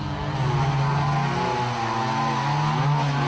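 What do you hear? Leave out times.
A small engine running.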